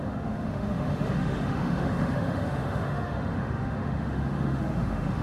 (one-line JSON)
{"title": "Ismailia, Qasr an Nile, Al-Qahira, Ägypten - Tahrir Square Traffic", "date": "2012-05-08 18:36:00", "description": "recorded in the evening hours (circa 9.15pm). Zoom H4N with internal microphones. Traffic at the Square.", "latitude": "30.05", "longitude": "31.24", "altitude": "18", "timezone": "Africa/Cairo"}